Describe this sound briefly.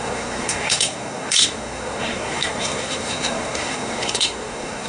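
A sake bottle and a small ceramic cup handled on a wooden counter as sake is poured.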